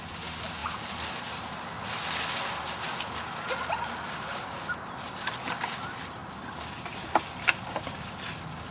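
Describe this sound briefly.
A litter of puppies playing in grass and straw, with rustling, scattered clicks and knocks, and brief animal calls.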